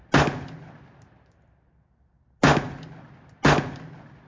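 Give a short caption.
LMT MRP external-piston 16-inch rifle fired semi-automatic.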